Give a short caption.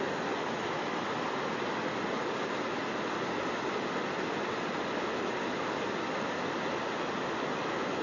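Shallow, fast river rushing over stones and around boulders: a steady, even rush of water that does not change.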